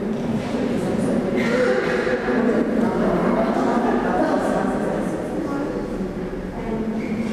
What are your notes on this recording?
kunst, atmo, austellungshalle, raum